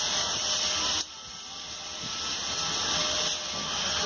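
Steady hiss of steam from the standing Union Pacific 4014 'Big Boy' steam locomotive. It drops sharply about a second in, then builds back up.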